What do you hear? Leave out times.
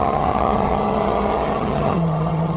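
Race-prepared first-generation MINI Cooper's four-cylinder engine at racing speed, heard from inside the cockpit.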